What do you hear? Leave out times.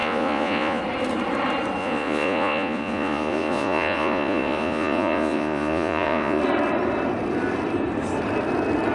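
Engines of a twin-engine military transport aircraft running steadily in flight, with a high whine that slowly falls in pitch.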